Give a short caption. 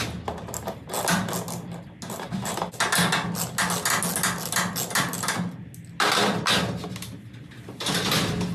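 Socket ratchet wrench clicking in quick runs as screws are driven into a garage door opener rail's wall bracket, with short pauses between runs.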